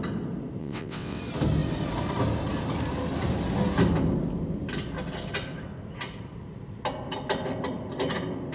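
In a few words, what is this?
trailer hitch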